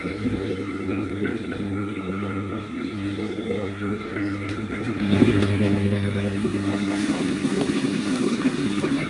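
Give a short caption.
Pancake batter sizzling in a frying pan on a biogas-fed gas burner, over a steady hum, with a few clinks of a ladle against the batter bowl.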